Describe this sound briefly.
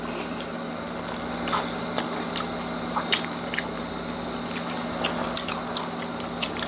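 Close-up crunching and chewing of crispy deep-fried pork intestine (chicharong bulaklak), with many sharp crackles as it is bitten and chewed.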